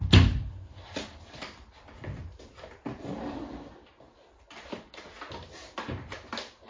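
Handling noise from a Bosch canister vacuum cleaner with its motor off: a sharp thump about half a second in, the loudest sound, then irregular clicks, knocks and rustling as the hose and power cord are moved about.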